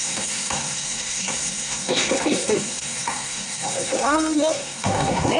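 Diced zucchini sautéing in a frying pan: a steady sizzling hiss, with a utensil stirring and scraping the pan in irregular strokes, loudest near the middle and toward the end.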